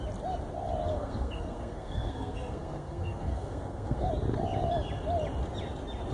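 Birds calling: two short phrases of soft cooing notes, about four seconds apart, each with a rougher, longer middle note. Faint high chirps of small birds sit over a steady low background rumble.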